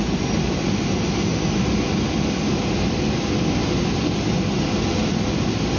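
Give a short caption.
Boeing 737-800 cabin noise in flight beside its CFM56-7B turbofan engine: a steady low rumble and rush of air with faint steady engine tones, unchanging throughout.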